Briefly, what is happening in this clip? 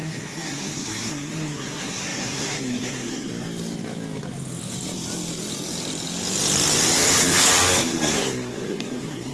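Racing underbone motorcycles revving up and down as they lap a tight circuit. The engine pitch rises and falls through each corner.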